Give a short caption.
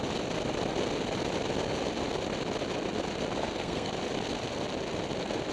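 Triumph Tiger motorcycle riding at steady road speed: the engine running under a steady rush of wind over the microphone, with no change in pitch or level.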